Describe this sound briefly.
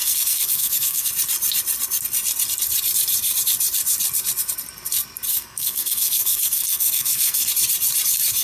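A stiff brush scrubbing a rusty steel knife blade wet under running tap water, in fast back-and-forth strokes that make a dense, high, scratchy rasp. The scrubbing comes in long spells.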